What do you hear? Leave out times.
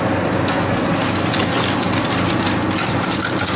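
Steady background hum with a few knocks and clinks of kitchen bowls and utensils.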